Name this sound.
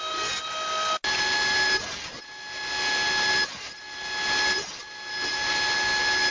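table saw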